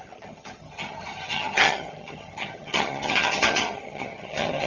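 Irregular clicks, taps and rustling from the parts of a metal smoker being handled during assembly, with one sharper click about two seconds in.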